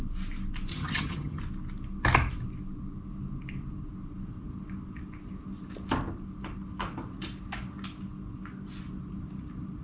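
A cat playing on a hardwood floor: scattered soft thumps and taps of its paws and body as it pounces and bats at something, the loudest thump about two seconds in and another about six seconds in, over a faint steady hum.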